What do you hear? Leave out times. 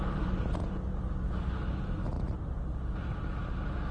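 Car driving along at a steady pace.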